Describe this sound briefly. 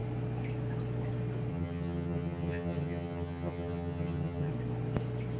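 Reef aquarium's equipment running: a steady hum with water trickling and dripping throughout, as from the tank's pump and overflow.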